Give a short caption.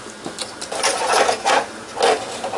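Plastic clicks and rattles from a Traxxas Stampede RC monster truck being handled: its body, wheels and suspension moved by hand.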